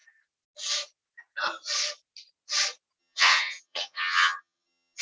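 Repeated short scraping rustles, about one a second, of plastic basketry tape being rubbed and pressed by hand on a woven basket top.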